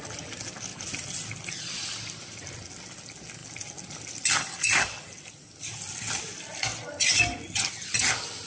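Chicken mince in tomato sauce sizzling gently in an iron kadai, then a steel ladle stirring it, scraping and clinking against the pan in a run of short strokes from about four and a half seconds in.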